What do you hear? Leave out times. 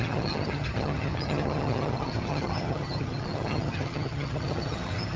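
Komatsu crawler bulldozer's diesel engine running steadily while it pushes soil, its steel tracks clanking and squeaking throughout.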